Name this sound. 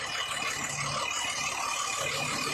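dump truck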